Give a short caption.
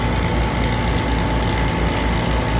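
Two-stage vacuum pump running steadily, a constant low drone with a faint steady whine above it, holding the chamber at vacuum while the electron discharge glows.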